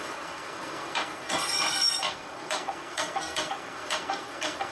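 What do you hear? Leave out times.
Hand hammer driving a hot punch through a railroad spike on the anvil, each blow with a metallic ring.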